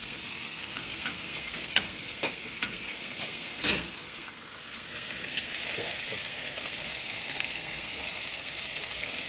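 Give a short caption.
Pork steaks sizzling as they fry in sauce in a frying pan, with a few sharp clicks of a plastic slotted spatula against the pan as they are turned.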